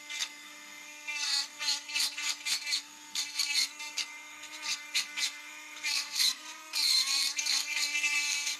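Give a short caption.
Mini rotary engraving pen running with a steady whine, its fine bit grinding into a wooden knife handle in short, irregular scratchy bursts.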